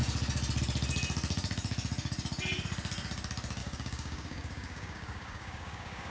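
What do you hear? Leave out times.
Road traffic passing, a low rumble that swells and fades several times as vehicles go by, with a few short bird calls over it.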